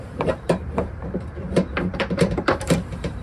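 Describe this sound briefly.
Hand socket ratchet clicking in quick runs of strokes with short pauses between, as it turns a hood hinge bolt.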